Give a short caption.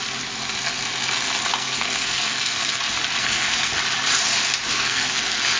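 Onion, garlic and freshly added diced tomato sizzling steadily in hot oil in a glazed clay cazuela. A wooden spoon stirs the mixture.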